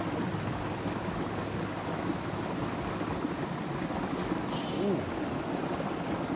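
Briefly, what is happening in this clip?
Small rocky creek running over stones: a steady, even rush of flowing water.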